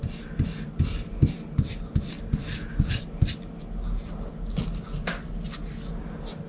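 Small brush scrubbing antique wax onto a rough wooden fence slat: faint, short scratchy strokes about two to three a second, with light taps among them.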